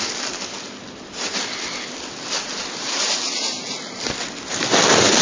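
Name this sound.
plastic bag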